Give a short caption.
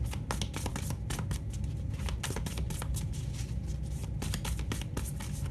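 A deck of tarot cards being shuffled by hand: a fast, uneven stream of soft card clicks and riffles.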